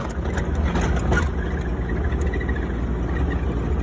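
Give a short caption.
Excavator's diesel engine running steadily, with scattered clicks and rattles over the steady hum.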